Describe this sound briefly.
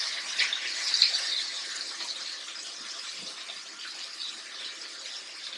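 Chicken thighs sizzling skin side down in hot oil in a skillet.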